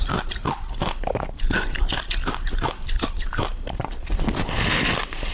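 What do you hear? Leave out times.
Close-miked biting and chewing of shaved ice topped with passion fruit: a dense run of crisp crunches.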